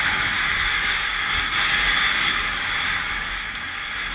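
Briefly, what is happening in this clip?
Skis hissing and scraping over packed snow at speed, mixed with wind rushing over the microphone.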